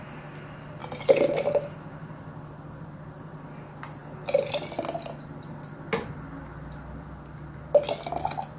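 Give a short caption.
Thick, hot tomato sauce being ladled from a pot into a glass jar.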